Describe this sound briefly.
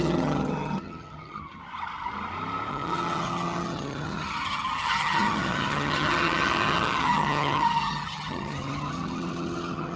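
Car engine revving hard up and down again and again while the spinning tyres squeal steadily, as in a burnout.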